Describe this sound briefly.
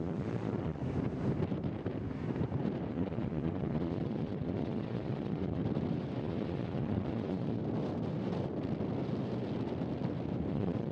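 Heavy wind buffeting the microphone.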